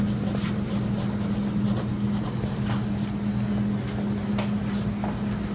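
Wooden pencil writing on a lined paper pad, faint scratchy strokes at an uneven pace, over a steady low hum. A short tap sounds right at the start.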